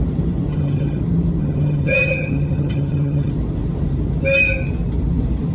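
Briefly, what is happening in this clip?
Diesel railcar running along the line, its engine and wheels rumbling steadily as heard from inside the cabin.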